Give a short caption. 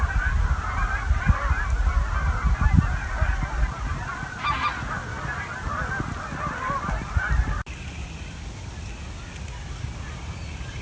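A massed flock of geese honking in a dense, continuous chorus, with gusts of wind rumbling on the microphone.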